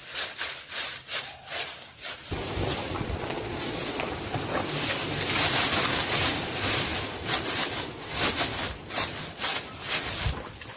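Dry grass and straw rustling and crackling as handfuls are gathered and heaped by hand over a pile of bricks. The crackles are sparse at first and become a denser rustle from about two and a half seconds in.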